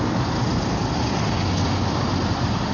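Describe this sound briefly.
Melbourne A-class tram approaching along the street track and pulling in to a stop, a steady low rumble of its wheels and motors on the rails.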